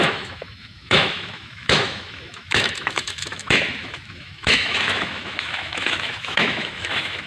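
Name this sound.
club blows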